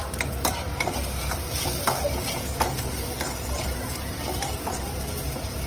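Noodles stir-frying in a hot pan, sizzling, with a spatula scraping and tapping against the pan at irregular intervals.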